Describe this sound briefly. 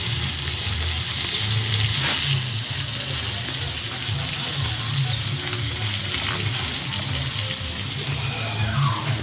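Wood fire burning under a clay comal: a steady hiss with a few faint crackles, over an irregular low rumble on the microphone.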